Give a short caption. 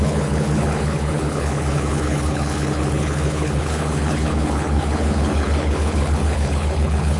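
Rolls-Royce Merlin V12 piston engines of a four-engined Canadair C-4 Argonaut airliner running with propellers turning, a steady loud drone.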